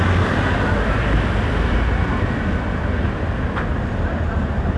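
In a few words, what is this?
traffic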